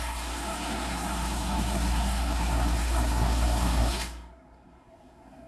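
The vacuum-forming machine's electric vacuum pump running with a steady motor hum and a hiss, then shutting off abruptly about three and a half seconds in.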